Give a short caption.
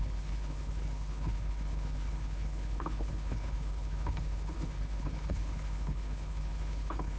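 Irregular clicks of a computer mouse and keys, a few of them in quick pairs, over a steady low electrical hum.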